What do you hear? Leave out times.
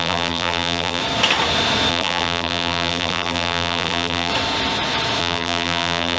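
C-17 Globemaster III's aft cargo door and ramp closing: a steady mechanical whine over a steady rush, broken by a series of clunks and clicks.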